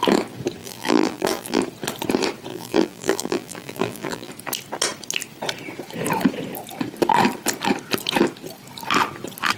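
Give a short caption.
Close-miked eating: chewing and smacking of soft food coated in thick cream, heard as irregular wet mouth clicks.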